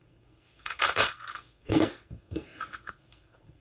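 Handling sounds as a small screwdriver takes the screw out of a plastic infrared thermometer's battery cover and the tool is put down: faint clicks, with two sharper clacks about a second and a half and two seconds in.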